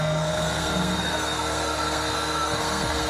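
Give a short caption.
CNC milling machine cutting with a 1/8-inch end mill under automatic G-code control: a steady spindle whine with several held tones, over low stepper-motor tones that come and go as the axes move.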